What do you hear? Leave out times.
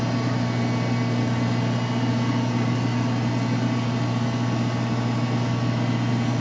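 Steady low machine hum of commercial kitchen equipment.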